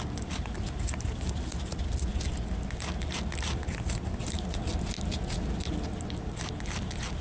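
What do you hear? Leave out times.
Prairie dog nibbling and chewing a piece of Korean melon (chamoe), picked up close by a clip-on microphone worn on its body: many quick crunching bites and wet clicks over a steady low rumble.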